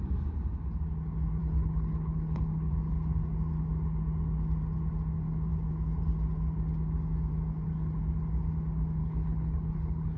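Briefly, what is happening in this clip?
Steady low rumble inside the cabin of a Boeing 737-800 airliner.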